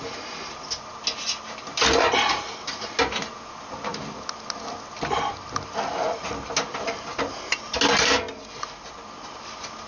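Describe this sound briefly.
Metal tools and parts being handled on a steel desktop computer case during disassembly: scattered clicks, taps and knocks, with a few louder clattering knocks.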